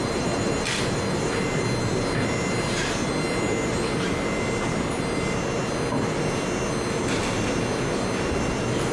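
Steady lecture-hall background noise, a constant hiss with faint steady tones, broken by a few faint clicks a couple of seconds apart.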